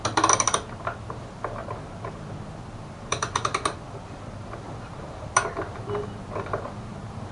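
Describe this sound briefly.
A ratchet wrench clicking in about five short bursts, with small metal knocks between them, as it turns a bolt on a scooter's front bumper mount. The bolt is not catching its hole.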